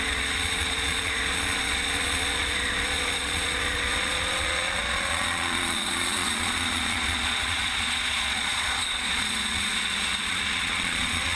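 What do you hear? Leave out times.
Sportbike engine at speed on a track, mostly buried under heavy steady wind rush on the onboard camera's microphone.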